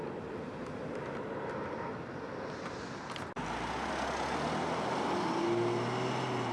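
Road traffic: motor vehicles running, a steady rushing engine and tyre noise. It cuts off abruptly about three and a half seconds in and gives way to a lower, nearer engine hum.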